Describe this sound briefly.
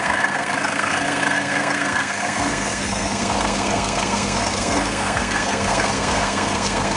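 Milling machine running, its cutter taking a cut across an aluminium workpiece: a steady machine hum with cutting noise on top, without let-up.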